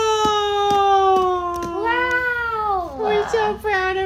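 A toddler's long, high-pitched vocal sounds: a drawn-out vowel sliding slowly down, then a rising-and-falling call, then another held tone near the end.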